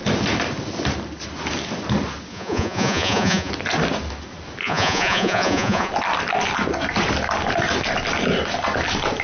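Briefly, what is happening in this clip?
A pit bull chewing and lapping raw beef tongue slices, a steady run of wet smacking and sloppy bites with irregular clicks of teeth and tongue.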